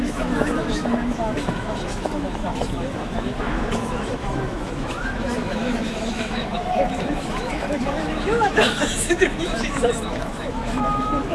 ambience in franciscan garden, old town, Prague. people seem to appreciate this lovely place. sounds of kids from the nearby kindergarden and steps from pedestrians.
(SD702, Audio Technica BP4025)
Prague-Prague, Czech Republic, 2 October 2012